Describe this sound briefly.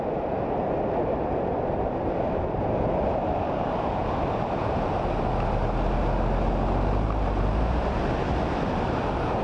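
Steady rush of wind over a hang glider in flight, heard as airflow noise on a wing-mounted camera's microphone.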